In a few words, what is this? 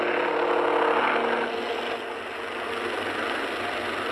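steam whistle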